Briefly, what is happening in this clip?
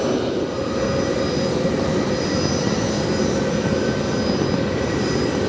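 Jet airliner engines in heavy rain: a steady engine hum under the hiss of the downpour.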